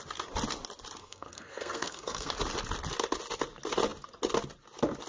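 Paper wrapping being crumpled and pulled open by hand: irregular crinkling and tearing rustles, a few louder ones about three and a half seconds in.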